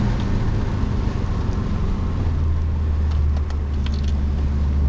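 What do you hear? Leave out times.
Subaru Impreza WRX's turbocharged flat-four engine heard from inside the cabin while driving. The engine note climbs several times under acceleration and drops back at each gear change, with a few clicks and rustles from the camera being handled.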